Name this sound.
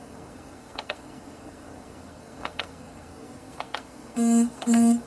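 mouse click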